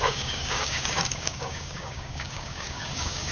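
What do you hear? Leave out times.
Labrador retriever puppies giving a few short, high whimpers and squeaks while they scramble through grass and brush, with rustling and scuffling underfoot.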